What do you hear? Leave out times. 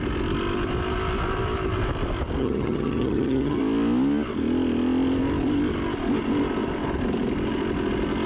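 Yamaha YZ250 two-stroke dirt bike engine being ridden, its pitch rising and falling again and again as the throttle is worked.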